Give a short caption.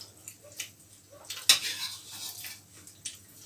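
Eating sounds: wet chewing and mouth clicks, with soft scattered taps of fingers and a spoon on plates and a bowl, over a low steady hum.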